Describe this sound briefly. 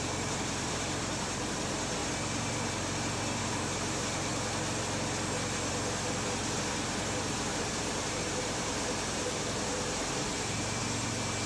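Homemade bandsaw mill's small gasoline engine running steadily under load, with the band blade sawing a slab off a black walnut log.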